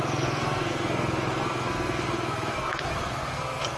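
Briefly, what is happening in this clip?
Small motorbike engine running steadily under way, heard from on the bike.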